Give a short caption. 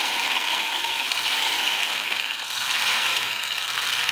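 Unpopped popcorn kernels pouring from a glass measuring cup into a cardboard tube with aluminum foil inside.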